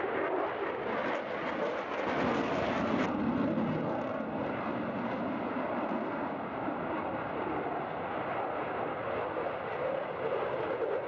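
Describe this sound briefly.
Loud, continuous jet noise from a Eurofighter Typhoon's twin EJ200 turbofans during a flying display.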